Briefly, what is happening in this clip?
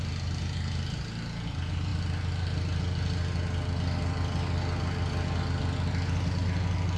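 Insulation blowing machine running steadily, its motor humming with air rushing through the hose as loose-fill insulation is blown into the attic.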